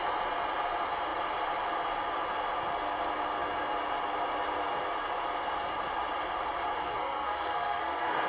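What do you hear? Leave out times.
Steady AM static hiss from a President Jackson II CB radio receiving channel 19 (27.185 MHz AM), with no intelligible station coming through.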